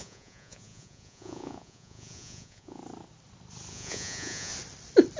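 Domestic cat purring softly in slow, repeating cycles, with a quick run of three short, loud sounds near the end.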